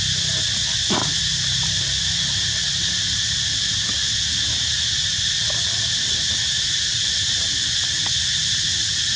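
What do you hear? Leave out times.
Steady, unbroken drone of insects in high bands over a low rumble.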